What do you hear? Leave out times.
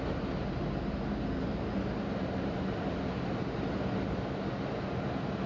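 Inside the cab of a Mercedes-Benz Atego truck on the move: a steady diesel engine drone with a constant low hum, mixed with road and tyre noise.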